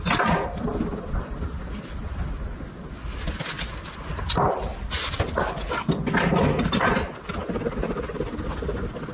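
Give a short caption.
Irregular metal clanks and knocks as steel locking pins are fitted back into a Goldhofer low-bed trailer's extension while it is reset to normal vehicle width.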